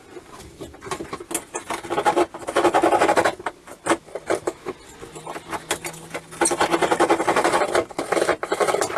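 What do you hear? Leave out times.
Utility knife slicing off the edges of fiberglass cloth set in partly cured, still rubbery epoxy.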